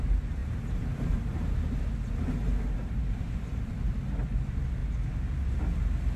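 Steady low rumble of a vehicle driving through heavy rain, heard from inside the cab, with rain and wind noise over it.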